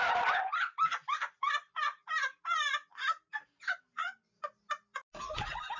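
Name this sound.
gobbling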